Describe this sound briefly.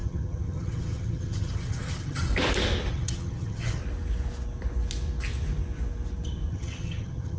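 Room tone of a large shop: a steady low hum with a faint steady tone above it. A few faint short knocks.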